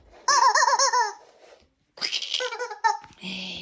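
A toddler laughing in two short, high-pitched bursts.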